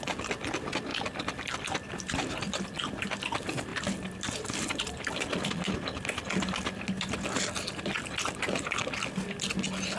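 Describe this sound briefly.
Close-up chewing and wet mouth sounds of someone eating rice and curry by hand: a steady run of small smacks and clicks.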